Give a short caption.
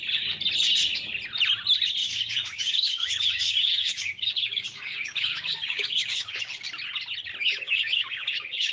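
A flock of budgerigars chattering and warbling: many rapid chirps overlapping without a pause.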